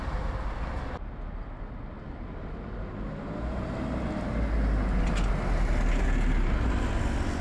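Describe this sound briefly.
Street traffic with double-decker bus engines running as buses pull away and pass.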